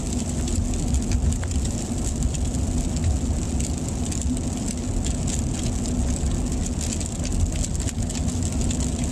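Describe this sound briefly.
Steady road noise inside a moving car's cabin: a low tyre and engine rumble, with rain hitting the windshield in many small ticks.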